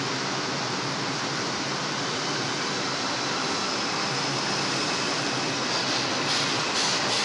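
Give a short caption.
R142 subway train pulling out of the station and gathering speed.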